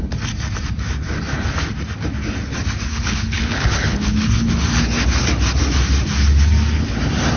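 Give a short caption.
A cloth rubbing back and forth over an aluminium metal-tape tag in many short strokes, faint. It is wiping Sharpie ink off the raised, string-textured areas.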